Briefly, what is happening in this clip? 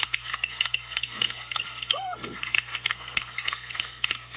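A room of people applauding: many irregular hand claps.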